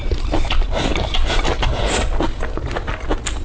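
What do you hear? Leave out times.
Close-miked biting and chewing of a green chili pepper, with many crisp crunches.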